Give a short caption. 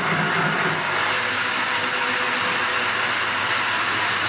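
Large band saw running and ripping mahogany planks: a steady hiss of the blade through the wood over the machine's hum, changing in tone several times.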